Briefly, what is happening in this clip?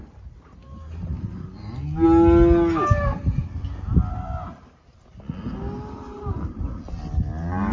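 Santa Gertrudis-cross calves bawling, one call after another.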